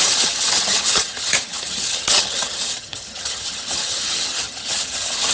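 Thin plastic bag rustling and crinkling as hands pull a bundle of cables out of it, with three sharp clicks in the first couple of seconds.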